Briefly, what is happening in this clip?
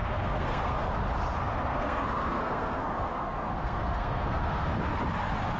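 Wind rushing and buffeting over the microphone during a fixed-gear bicycle ride, over a steady rush of road noise.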